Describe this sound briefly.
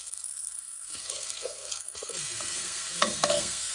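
Food frying in a pan.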